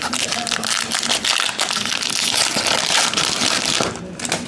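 Foil wrapper of a 2012 Topps baseball card pack being opened and crinkled by hand: a dense, crackly rustle that stops about four seconds in.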